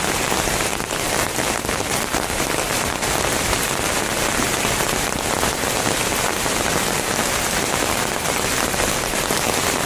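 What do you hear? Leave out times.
Steady rain falling on foliage and wet ground, a dense even hiss of drops.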